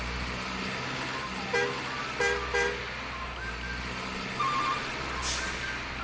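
Truck engine sound running with a steady low drone, three short horn toots about two seconds in, and a brief hiss of air near the end.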